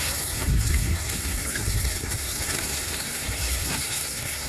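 Fish fillets frying in a pan, a steady sizzle, with a couple of low thuds about a second and two seconds in.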